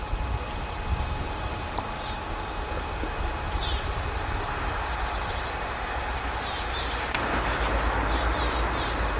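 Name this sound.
songbird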